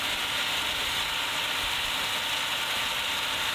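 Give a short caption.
Fire engine's diesel engine running steadily at a constant, loud pitch.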